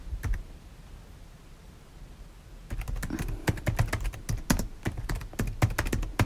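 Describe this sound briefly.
Typing on a computer keyboard.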